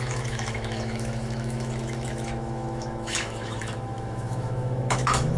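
Water trickling from the spigot of a Berkey gravity water filter into a small measuring cup, over a steady low hum. A few light clicks follow in the second half.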